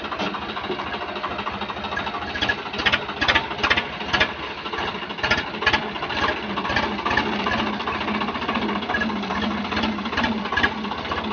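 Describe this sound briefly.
Swaraj 744 tractor's three-cylinder diesel engine running as the tractor is driven forward.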